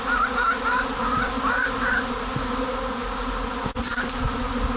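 Steady buzzing hum of a large honeybee swarm flying around a hive box as the bees move in. A sharp click and a short rustle come about four seconds in.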